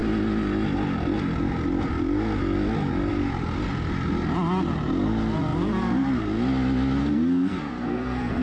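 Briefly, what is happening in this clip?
Dirt bike engine being ridden hard, its pitch rising and falling with throttle and gear changes.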